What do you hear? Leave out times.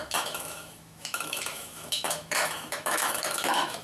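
Hard plastic toys knocking and clattering together in irregular bursts as a baby bangs a plastic toy against a plastic ride-on toy car.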